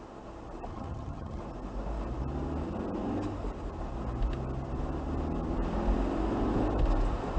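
Car engine heard from inside the cabin as the car pulls away from a standstill and accelerates. The engine gets louder and rises in pitch, drops at a gear change about three and a half seconds in, then rises again, with a short low bump near the end.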